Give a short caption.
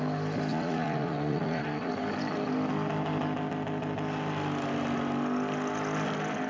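Holden Commodore ute's engine held at steady revs through a smoky burnout, its wheels spinning, with the pitch shifting a couple of times as the throttle is changed.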